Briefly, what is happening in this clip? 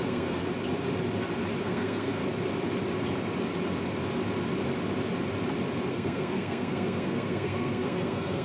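Whole potatoes, salted and coated with turmeric, sizzling steadily as they fry in hot oil in a kadai, browning on the outside.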